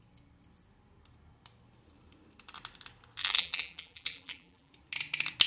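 Metal key blade prying apart the plastic shell of a Toyota key fob: plastic scraping and clicking in several short bursts in the second half, after a few faint ticks.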